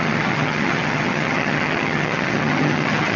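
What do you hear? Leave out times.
ACE 12XW pick-and-carry crane's diesel engine running steadily while it holds the work platform aloft.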